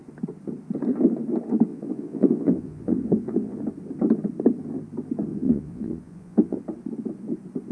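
Muffled underwater sound heard through a camera housing on the seabed: a dense, irregular run of low knocks and crackles, several a second.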